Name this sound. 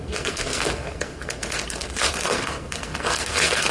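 shrink wrap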